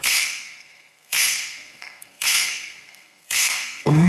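Four sharp snaps, about a second apart, each dying away over roughly a second.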